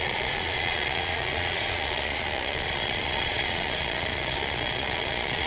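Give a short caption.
A parked Boeing 737-800's auxiliary power unit running: a steady jet whine and rush with a constant high tone that holds unchanged throughout.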